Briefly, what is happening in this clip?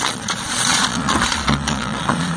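Glossy paper catalog pages being handled and turned.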